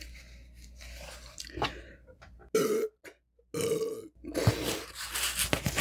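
A woman burps twice in short bursts, about two and a half and three and a half seconds in. Quieter wet mouth and chewing sounds from eating pizza come before and after.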